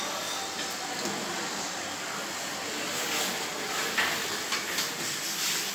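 Kone EcoDisc lift arriving and its automatic stainless-steel sliding doors opening, a steady rolling rumble along the door track. A faint short high tone sounds near the start, and a couple of sharp clicks come in the second half as someone steps into the car.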